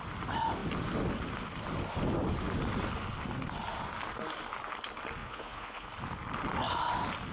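Mountain bike descending rocky singletrack at speed. Wind buffets the microphone over the rumble and rattle of the tyres and frame on dirt and rocks, with occasional sharp knocks from bumps.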